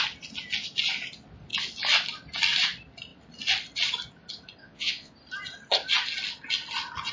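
Sounds of two boxers light sparring: a quick, irregular run of short hissy bursts, a few a second, the loudest near the end.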